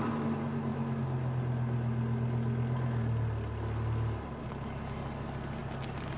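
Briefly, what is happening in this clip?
Chevrolet Colorado pickup's engine running at a steady idle.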